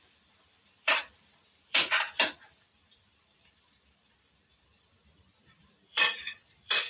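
Short sharp clinks of a kitchen utensil against a plate and pan while food is dished and arranged. There is one clink about a second in, three in quick succession a second later, and two more near the end.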